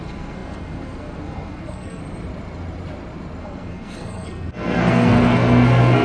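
A car engine idling with a steady low hum; about three-quarters of the way through, the sound cuts abruptly to a much louder engine revved hard and held at high revs.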